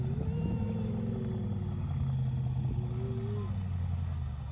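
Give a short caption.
MAN TGS 8x8 trial truck's diesel engine working under load on a steep dirt climb, its revs dropping and rising.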